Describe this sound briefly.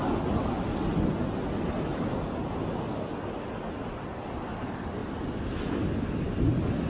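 Ocean surf breaking and washing up a sandy beach, with wind buffeting the microphone.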